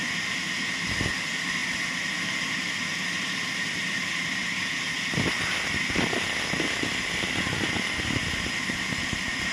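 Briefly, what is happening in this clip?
Band saw running with a steady whine while its blade cuts through a wooden block, with short irregular surges of cutting noise as the wood is fed and turned.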